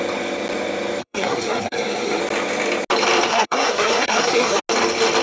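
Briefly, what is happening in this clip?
Metal tools clanking and knocking against a drill's vise and table.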